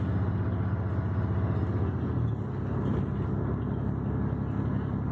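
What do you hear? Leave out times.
City bus engine and drivetrain running steadily as the bus drives, heard from inside the passenger cabin.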